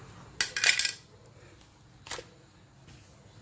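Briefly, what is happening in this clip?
Sharp clicks and knocks of a knife and durian husk pieces being handled and set down on a tiled floor.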